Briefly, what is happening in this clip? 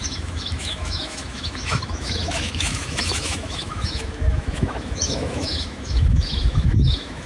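Small birds chirping repeatedly in short high notes.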